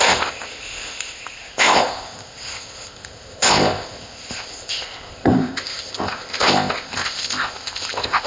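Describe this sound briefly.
Wet cement mortar being mixed and worked.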